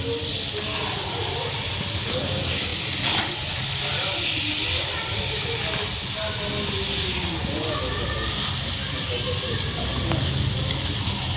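Boiled urad (mash) dal frying in oil and masala in a pan, a steady sizzle with a few faint knocks of the stirring spoon.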